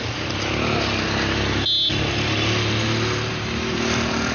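Engine of a nearby motor vehicle running, its hum rising a little through the middle, with a single short high-pitched horn beep about one and a half seconds in.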